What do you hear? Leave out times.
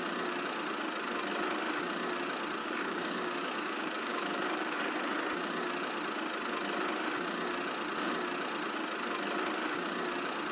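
Steady engine running sound that goes with the toy tractor towing its trolley.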